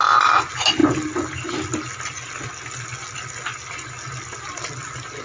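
A metal utensil clattering and scraping in a wok of chicken adobo and potatoes, loudest in a short burst near the start, then a low steady simmer of the sauce with small scrapes.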